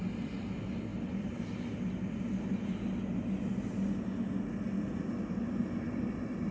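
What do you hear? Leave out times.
Boeing 777 freighter's twin GE90 turbofan engines at taxi power.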